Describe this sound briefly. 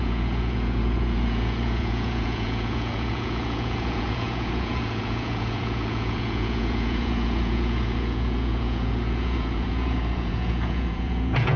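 Caterpillar 312 hydraulic excavator's diesel engine running steadily as it digs earth and swings to load a dump truck.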